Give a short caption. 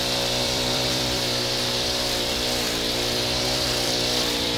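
Honda string trimmer running, its line cutting grass along a lawn edge.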